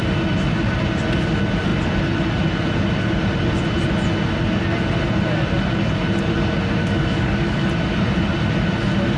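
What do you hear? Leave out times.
Steady cabin noise of a Ryanair Boeing 737-800 airliner on its landing approach: a loud, even roar of airflow and jet engines with a few steady whining tones running through it.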